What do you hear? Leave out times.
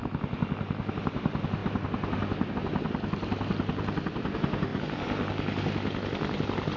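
Bell AH-1 Cobra attack helicopters with two-blade main rotors running, a rapid even beat of the blades over a steady low engine hum.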